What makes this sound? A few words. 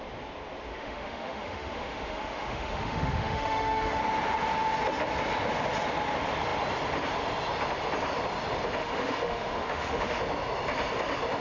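freight train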